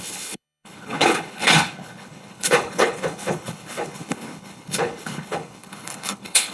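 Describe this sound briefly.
A steady rushing hiss with a few knocks. After a cut comes a run of sharp clanks and taps: a toddler handling metal bowls and a countertop appliance such as a rice cooker.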